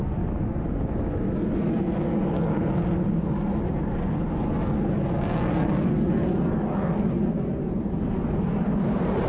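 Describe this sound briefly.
Aircraft engines in flight.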